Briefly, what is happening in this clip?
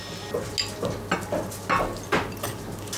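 Kitchen utensils clinking and knocking against dishware, about a dozen irregular sharp clinks.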